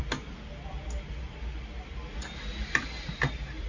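A handful of faint, sharp clicks, irregularly spaced, from a computer mouse used to click and scroll through a code file.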